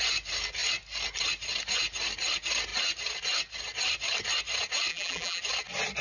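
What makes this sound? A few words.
hand saw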